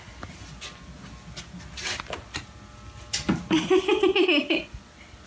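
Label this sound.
cordless drill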